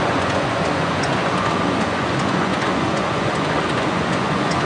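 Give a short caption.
2003 Komori Lithrone L-826P sheetfed offset printing press running: a steady mechanical hum and rumble.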